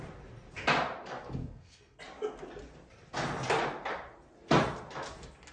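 Irregular knocks and thumps, about six in all, as a pet capuchin monkey scrambles over a pool table and pushes the billiard balls about.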